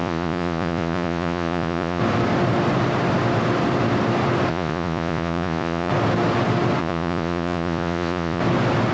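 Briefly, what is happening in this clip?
JR East 103-series electric commuter train standing at the platform with its doors open, its onboard equipment giving a steady hum with a faint steady tone over a constant hiss.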